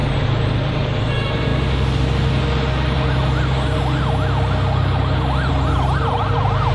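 An emergency vehicle's siren yelping, its pitch sweeping quickly up and down about twice a second, coming in about two and a half seconds in over a steady low rumble.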